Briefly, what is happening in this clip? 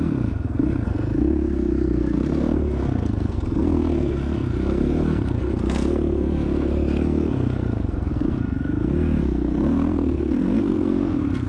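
Dirt bike engine running under constantly changing throttle while riding a rough trail, with scraping and clattering over it.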